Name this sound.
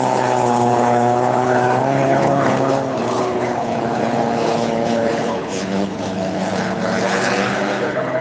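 race car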